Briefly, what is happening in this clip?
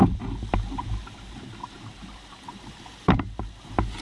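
Rapids rushing steadily around a canoe being poled upstream.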